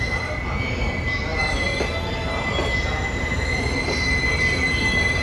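GV-E197 diesel-electric ballast train with hopper cars rolling slowly into the platform under braking, with a steady high-pitched squeal from its wheels over a low running rumble.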